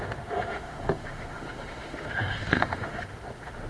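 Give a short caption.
Double-bladed paddle stroking through lake water.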